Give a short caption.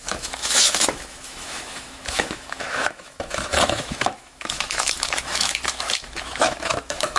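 Plastic wrapping crinkling and tearing as hands open a sealed trading-card box, with irregular crackles throughout.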